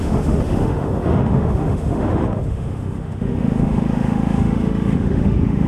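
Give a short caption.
Engine of a vehicle running as it drives along a dirt track, a steady low drone whose note shifts now and then.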